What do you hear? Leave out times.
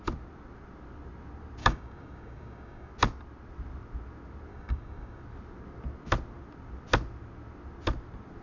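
About seven sharp, single clicks of a computer mouse and keyboard, spaced irregularly, over a faint steady background hiss.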